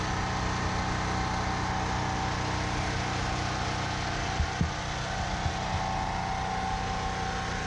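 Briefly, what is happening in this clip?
Champion 3500-watt portable generator's single-cylinder four-stroke engine running steadily, just restarted after its carburetor was cleaned of gum left by old ethanol fuel.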